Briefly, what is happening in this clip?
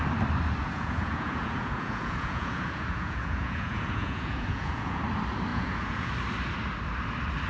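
Road traffic.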